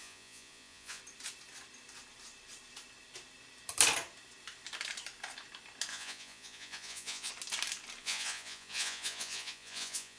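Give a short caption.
Plastic food packaging crinkling and rustling as bags are handled, cut open with scissors and emptied. There is a continuous run of small crackles, broken by three sharp knocks.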